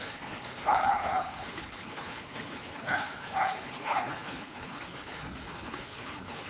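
Dogs barking in a group: one drawn-out bark about a second in, then three short barks in quick succession a couple of seconds later, over the steady hubbub of many dogs moving around.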